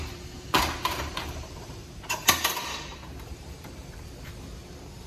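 Aluminium barrel hand truck clanking and rattling as it takes hold of a plastic drum and is tilted back onto its wheels: a burst of knocks right at the start, more rattling about a second in, and two sharp clanks at about two and a half seconds, then quiet.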